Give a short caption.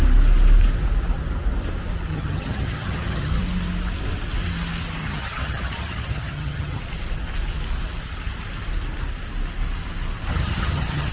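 City street traffic.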